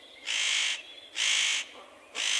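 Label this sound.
corvid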